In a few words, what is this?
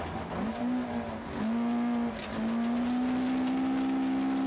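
car engine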